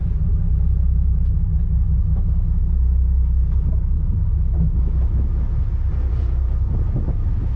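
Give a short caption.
Fishing boat's engine running steadily with a loud low drone.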